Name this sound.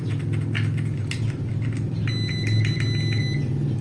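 multimeter beeper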